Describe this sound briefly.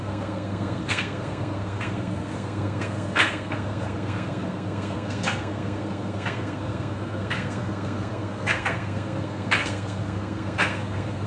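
Samsung tumble dryer running: a steady motor and fan hum.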